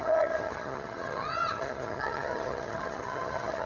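Spectators' voices calling out during a water polo game, with one high, drawn-out shout about one and a half seconds in, over a steady hiss of splashing water.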